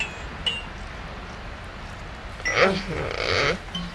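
A faint steady low hum, with two brief high chirps near the start. About three seconds in comes one short vocal sound, a low voiced grunt that runs into a breathy hiss.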